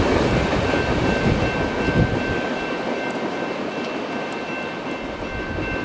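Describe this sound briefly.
Freight train rolling past on the rails, its rumble and wheel noise fading steadily as it moves away.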